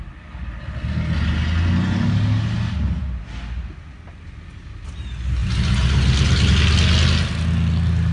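Skid steer's diesel engine running with a steady low drone, easing off briefly about three and a half seconds in and coming back louder about a second and a half later.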